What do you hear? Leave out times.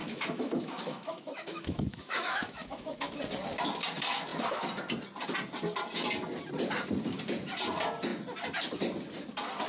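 Domestic chickens clucking and calling inside a wooden coop, with frequent short knocks and clatters.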